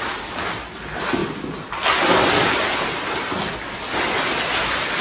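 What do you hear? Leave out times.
A large black plastic tarp rustling and crinkling in surges as it is dragged across the floor and lifted up over bent tent poles.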